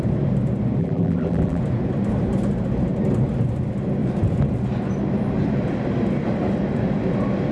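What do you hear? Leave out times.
KiHa 40 diesel railcar running along the line, heard from on board: a steady low engine drone mixed with the noise of wheels on rail.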